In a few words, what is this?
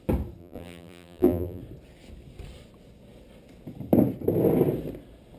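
table wiping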